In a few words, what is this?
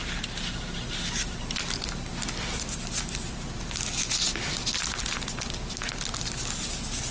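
plastic bag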